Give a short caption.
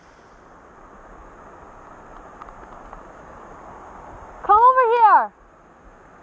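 Steady noise of a stream and a small waterfall pouring into a pool.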